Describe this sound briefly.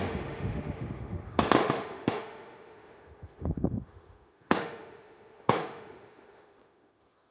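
Aerial fireworks exploding: a run of sharp bangs, each trailing off in an echo.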